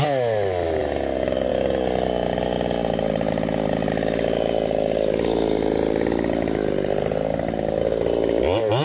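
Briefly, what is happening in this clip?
Ported chainsaw cutting through a large log at full throttle.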